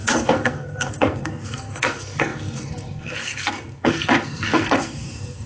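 A spoon stirring thin curry in a steel pot, knocking and scraping against the sides and bottom in irregular clinks that thin out near the end.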